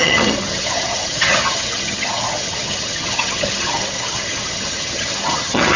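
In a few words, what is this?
kitchen sink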